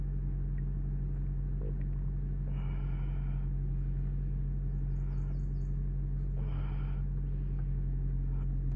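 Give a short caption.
Vehicle engine idling steadily, a low even hum.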